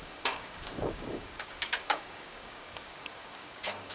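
Irregular clicks and soft thumps from handling a handheld camera and walking, with a cluster of sharp clicks about two seconds in and another near the end.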